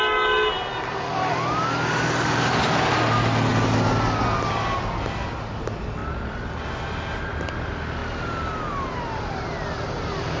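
Emergency-vehicle siren wailing, its pitch slowly rising and falling about three times, over the steady noise of city street traffic.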